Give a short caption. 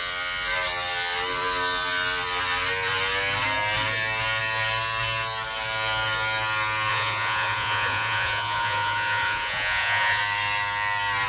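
Braun 6-in-1 electric shaver running continuously with a steady buzzing hum. Its pitch sags and recovers a few times.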